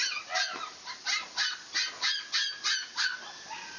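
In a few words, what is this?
animal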